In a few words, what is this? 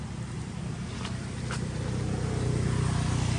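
motor vehicle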